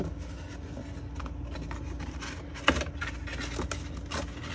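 Cardstock rustling and scraping as a glued paper piece is slid into a cardstock box and pressed into place by hand, with one sharp tap just before three seconds in.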